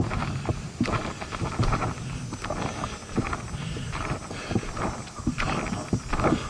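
A hiker's footsteps on a trail: irregular footfalls and scuffs on rock and gravel.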